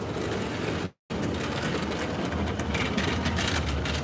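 Plastic bottle crackling and clicking as carbonated jelly drink is sucked out of it, over steady street traffic noise. The sound drops out for a moment about a second in, and the rapid crackling comes in during the second half.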